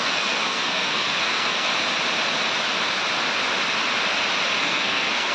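Wide waterfall pouring over a rock face: a steady, even rush of falling water.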